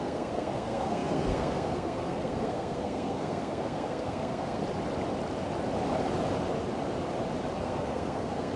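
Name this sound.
river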